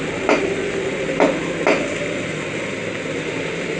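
A spatula knocking and scraping against a kadhai three times in quick succession while stirring egg bhurji, over a faint steady sizzle of the eggs frying.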